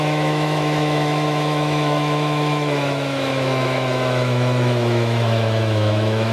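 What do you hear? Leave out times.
Two-stroke chainsaw at full throttle, ripping lengthwise along a log in a chainsaw mill.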